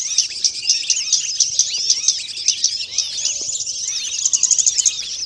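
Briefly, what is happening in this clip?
A dense, continuous chorus of high chirps and rapid sharp ticking calls from many small birds such as sunbirds, with no pauses. This is a noisy ("ribut") bird-lure recording, made to draw wild small birds down to a trapper.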